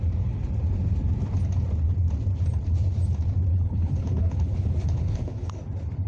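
Cabin noise inside a moving NEFAZ city bus: a steady low engine drone with road and tyre rumble, easing slightly near the end.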